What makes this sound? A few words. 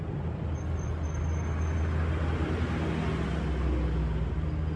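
traffic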